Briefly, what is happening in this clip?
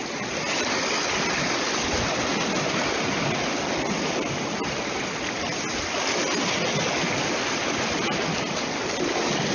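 Sea waves washing against a breakwater.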